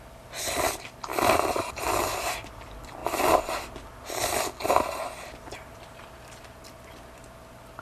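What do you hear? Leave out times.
Noodles slurped from a cup of instant ramen off chopsticks: a couple of short slurps.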